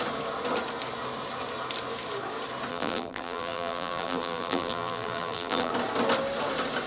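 Winch running steadily under load, dragging a white oak log up onto a trailer deck, with scattered clicks and knocks from the chain and the log's bark scraping over the trailer.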